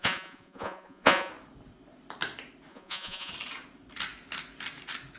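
Spice containers being handled and set down on a table: sharp separate clicks and knocks, with a short run of rapid ticks about two and a half seconds in.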